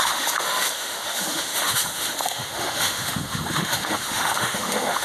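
Water splashing and sloshing irregularly as dogs wade and swim through a shallow pond.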